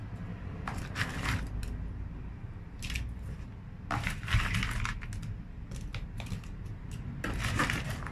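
Cubes of watermelon rind tipped from a plastic tub and pressed by hand into a clear jar: irregular clicks, knocks and rustling scrapes, with louder bursts about one and a half, four and a half and seven and a half seconds in.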